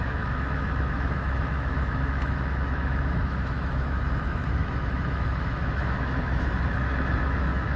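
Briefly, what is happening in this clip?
Vehicle engine and tyre noise heard from inside the cab while driving: a steady low drone.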